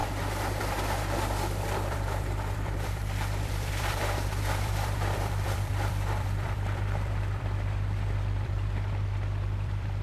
Sint-Annabos, Antwerpen, België - Rivierbank Sint-Anna
[Zoom H4n Pro] Water pipe discharging water into the Schelde, boat passing by.